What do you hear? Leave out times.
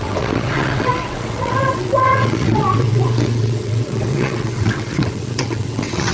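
Hand screwdriver driving screws into a plastic TV back cover and the set being handled: scattered clicks and knocks over a steady low hum.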